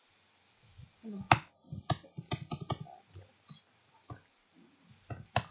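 Computer keyboard keys clicking in an irregular run of separate taps as lines of code are deleted and edited. The clicking starts about a second in, and one stroke about one and a half seconds in is louder than the rest.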